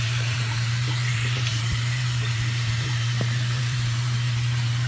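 Steady, even hiss over a constant low hum, with a couple of faint small knocks.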